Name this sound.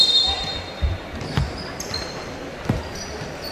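basketball game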